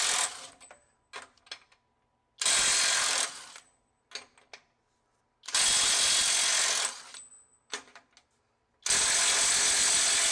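Kobalt KIW 124B-03 24V brushless mid-torque impact wrench hammering in reverse in four short bursts, each one breaking loose a large bolt torqued to between 150 and 450 ft-lbs. The bursts last about a second each, the last two a little longer, with quiet gaps and a few small clicks between them.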